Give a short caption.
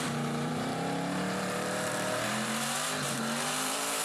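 Mud truck (a lifted GMC pickup on tractor tires) with its engine revving hard as it drives through the mud pit.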